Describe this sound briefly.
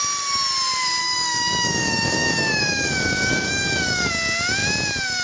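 Small pneumatic air drill spinning up to a high, steady whine with a hiss of exhaust air, its pitch sagging slightly as the bit bores into a block of wood.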